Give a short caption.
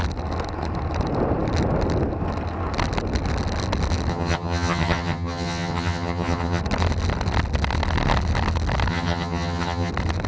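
Road bike riding in a group on tarmac: steady wind and road rush on the bike-mounted camera's microphone, with a constant low hum and frequent small knocks from bumps in the road.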